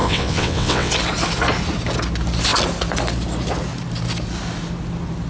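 A page of a paper booklet being turned by hand: faint crinkling and rustling of paper, loudest about two seconds in, over a steady low hum.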